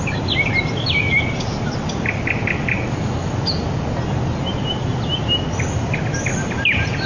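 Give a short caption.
Small birds chirping, short scattered calls and trills, over a steady low background rumble.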